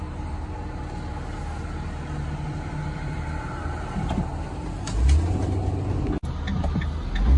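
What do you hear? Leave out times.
Delivery van driving on city streets, heard from inside the cab.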